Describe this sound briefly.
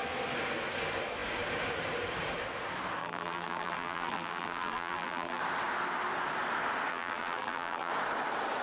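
Jet airliner engines, a loud steady rush of engine noise.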